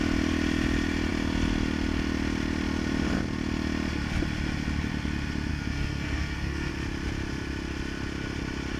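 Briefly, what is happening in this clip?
Dirt bike engine running steadily at cruising speed on the road.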